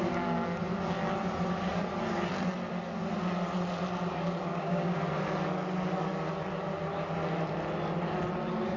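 A pack of BTCC touring cars with turbocharged two-litre four-cylinder engines running hard through a corner. Their overlapping engine notes blend into one steady, unbroken drone.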